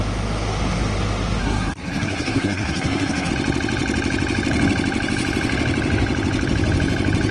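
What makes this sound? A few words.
crane engine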